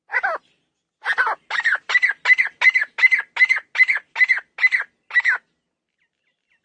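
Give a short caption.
Female grey francolin (teetar) calling: two single notes.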